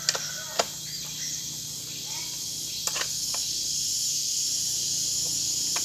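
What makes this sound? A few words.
insects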